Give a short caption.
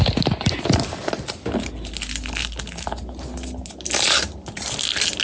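The foil wrapper of a Kinder Surprise chocolate egg being peeled and torn off by hand.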